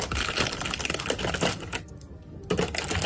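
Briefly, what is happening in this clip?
Makeup products being handled and picked up on a table.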